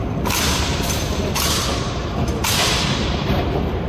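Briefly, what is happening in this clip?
Honor guard rifle drill.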